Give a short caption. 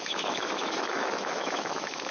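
African elephants shifting about in dry bush: a continuous crackle of rustling, snapping brush and shuffling feet, with a steady high-pitched whine behind it.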